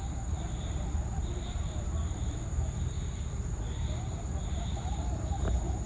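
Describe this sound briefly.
Evening outdoor ambience of insects: a steady high-pitched drone with rapid, rhythmic chirping under it, over a low rumble.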